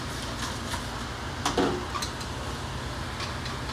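Wire whisk beating egg yolks by hand in a stainless steel bowl, the wires scraping and ticking against the metal, with one louder clink a little under halfway, over a steady kitchen hiss.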